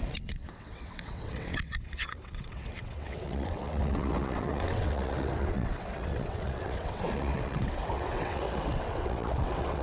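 Small waves washing and lapping against the granite boulders of a jetty, with wind buffeting the microphone. The sound gets louder about four seconds in. A few sharp clicks come in the first two seconds.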